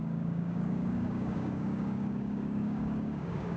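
A Morgan Plus 8's 3.9-litre Rover V8 pulling steadily, heard from the open cockpit with wind rushing past. Its pitch climbs a little, then drops away near the end as the driver works the gear lever.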